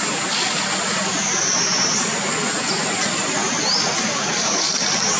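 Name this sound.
insects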